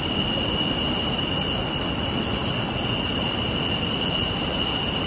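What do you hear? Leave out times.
Steady chorus of insects singing in a rural field: a continuous high-pitched drone.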